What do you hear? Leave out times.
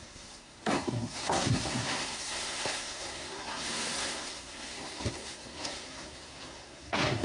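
Dry fan palm fronds rustling and crackling as they are handled and dragged, with several sharp crackles at intervals, over indistinct voices.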